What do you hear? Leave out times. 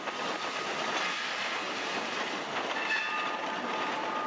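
Sawmill log-infeed machinery running: chain conveyors and rollers carrying logs, making a steady loud clatter with logs knocking against the steel.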